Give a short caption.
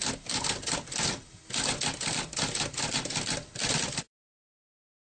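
Typewriter typing: rapid key strikes in quick succession.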